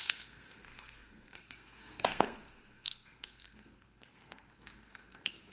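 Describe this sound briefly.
Snow crab leg shells cracking and snapping as they are pulled apart by hand and bitten, with chewing, in scattered short cracks and clicks.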